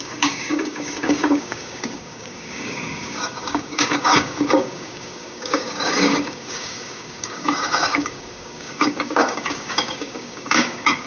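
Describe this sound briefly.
Small clicks, taps and light metal rattles of a restored pressed-steel Tonka toy jeep being handled and its parts moved.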